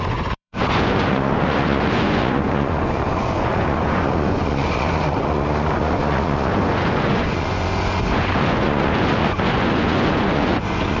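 Honda CRF450RL single-cylinder four-stroke engine running as the dirt bike rides along a gravel road, with a dense rumble of wind over the onboard microphone. The sound breaks off for an instant about half a second in.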